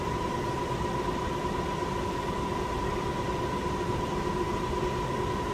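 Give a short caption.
Vertical knee mill's spindle running steadily with a constant hum and two steady tones while it spins an edge finder in its drill chuck.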